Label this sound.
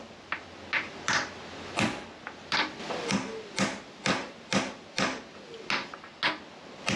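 hammer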